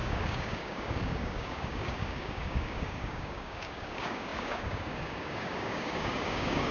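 Wind buffeting the microphone over the wash of sea waves: a steady, gusting rush of noise.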